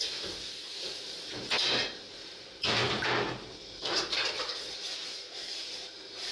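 Metal pans and bowls knocking and clanking against each other and the steel sink during hand dishwashing: a few separate clanks, the loudest about one and a half seconds in.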